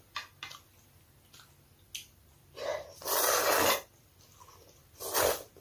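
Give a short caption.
A child slurping instant ramen noodles: three slurps.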